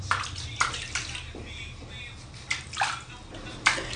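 Water splashing and sloshing in a hot tub in a few short, irregular splashes, as a person moves about in the water.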